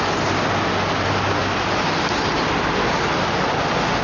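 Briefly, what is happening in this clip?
A steady rushing noise with a low hum underneath, holding at an even level throughout.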